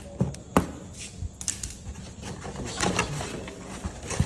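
Cardboard box being opened by hand: flaps pulled back with crackling and scraping of cardboard and tape, and a series of sharp knocks, the loudest a little under a second in.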